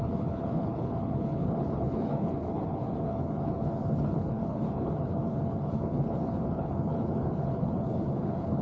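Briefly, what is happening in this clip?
Steady road and tyre noise with engine hum from a car driving along a highway, heard from inside the cabin.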